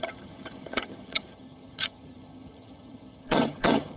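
A few sharp clicks as the rifle is drawn and handled, then the rifle fired three times in rapid succession, about a third of a second apart, near the end.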